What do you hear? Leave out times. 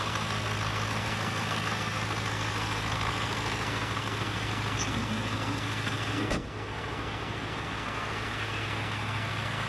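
Ford 7.3 L Power Stroke turbo-diesel V8 idling steadily, running after a no-start traced to a painted-over starter solenoid relay.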